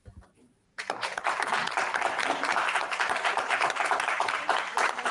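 Audience applauding, starting suddenly about a second in and going on as many hands clapping together.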